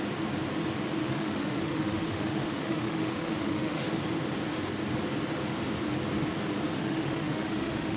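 CNC laser cutting machine cutting a pattern into steel sheet: a steady hiss over a constant machine hum, the upper hiss dropping out briefly about halfway through.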